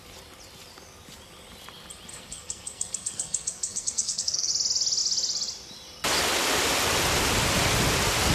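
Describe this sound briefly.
A small songbird sings a fast trill of rapid high notes that run together into a buzz.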